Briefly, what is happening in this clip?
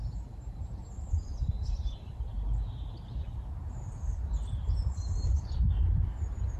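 Outdoor stillness: scattered small-bird chirps and calls over a low rumble.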